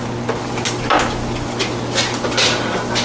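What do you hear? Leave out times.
Scattered light clicks and taps of a hollow plastic toy being batted and bitten by kittens on foam floor mats.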